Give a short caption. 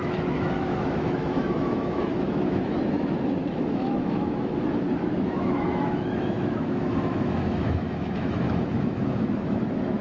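Amusement-park ride ambience.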